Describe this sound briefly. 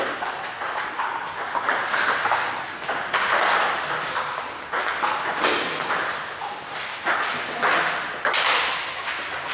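Table tennis ball clicking back and forth between the table and the rubber-covered bats during rallies, with more ball clicks from neighbouring tables, echoing in a large sports hall.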